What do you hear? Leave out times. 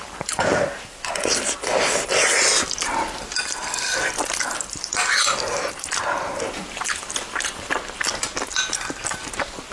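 Close-miked chewing and wet mouth sounds of someone eating a soft, sticky rice dish by the spoonful: dense smacks and clicks, with several louder breathy bursts spread through.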